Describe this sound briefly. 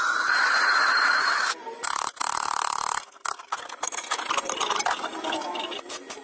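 Sharp metal clinks and knocks as a steel bar and wrench are worked against a sheet-steel cover.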